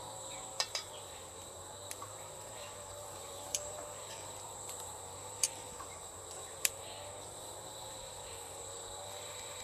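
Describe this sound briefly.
Outdoor ambience with a steady high insect drone.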